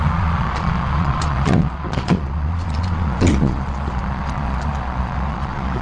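Aluminum pickup tailgate on a Ford Super Duty being unlatched and lowered: a sharp latch click about one and a half seconds in, then clunks as the tailgate swings down and stops on its supports about a second and a half later, over a steady low hum.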